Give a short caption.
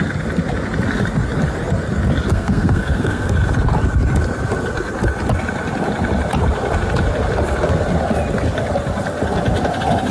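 Roundhouse Jennie live-steam garden-railway locomotive running along the track, a rapid stream of small exhaust chuffs mixed with the clatter of wagon wheels on the rails, heard from a wagon it is hauling.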